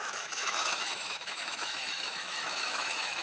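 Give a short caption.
Plastic toy dump truck loaded with stones being pushed across rough concrete: the small plastic wheels rolling and grinding steadily while the stones rattle and clink in the plastic tipper.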